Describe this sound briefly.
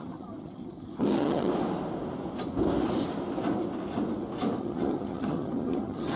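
Small narrow-gauge steam tank locomotives hissing steam.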